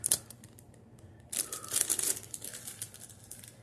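Small clear plastic jewelry bags crinkling and rustling as they are handled: one burst right at the start, a longer one about one and a half seconds in, then fainter rustling.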